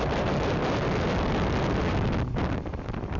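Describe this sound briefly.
Mazda 323F BA's 1.5-litre four-cylinder engine driven hard on a rally stage, heard from a camera at the front left wheel, together with tyre noise and heavy wind buffeting on the microphone.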